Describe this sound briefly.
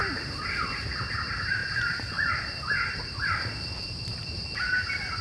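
Forest ambience: a bird singing long runs of quick, repeated chirps, pausing briefly a couple of times. Under it runs a steady, high insect drone.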